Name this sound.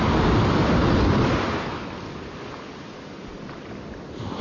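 waves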